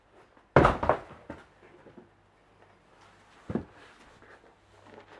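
A trainer being handled and pulled on: a loud thump with a quick rustling scuff about half a second in, a smaller knock around three and a half seconds in, and soft rustling in between, over a faint low hum.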